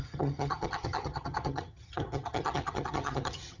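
A metal coin scratcher rubbing the latex coating off a lottery scratch-off ticket on a wooden table, in rapid back-and-forth strokes, with short pauses about two seconds in and again just before the end.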